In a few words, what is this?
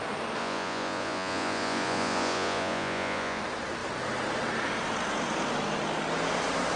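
car traffic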